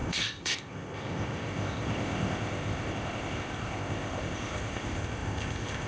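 Steady rush of churning outflow water below a hydroelectric dam. Two sharp knocks come about half a second in.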